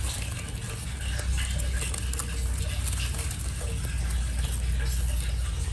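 Baby Brazilian short-tailed opossums scurrying and rustling through wood-shaving bedding, with light scratches and clicks of small claws, over a steady low hum.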